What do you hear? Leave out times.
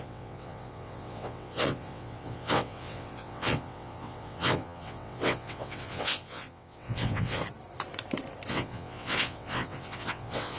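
Thick purple slime being pressed, poked and squeezed by fingers, giving sharp clicks and pops.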